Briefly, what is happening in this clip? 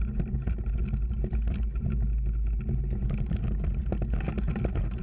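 Off-road motorcycle engine running hard, with knocks and rattles from the rough trail, heard through a camera mounted on the bike.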